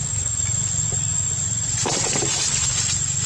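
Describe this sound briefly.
Outdoor forest ambience: a steady high-pitched whine over a low rumble.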